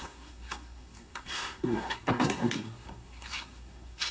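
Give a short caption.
Plastic storage drawers and containers of nail supplies being handled: a series of separate knocks and clicks.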